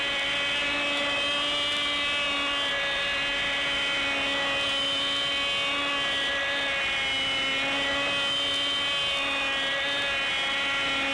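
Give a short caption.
Cox .049 two-stroke glow engine of a tether-run model car running flat out with a steady high-pitched buzz, its pitch and loudness wavering slightly as the car circles on its tether.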